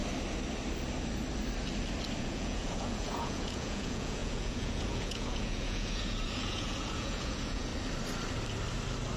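Two cats crunching dry kibble from a plastic tray, heard as a few faint, crisp clicks over a steady, low, rumbling background noise.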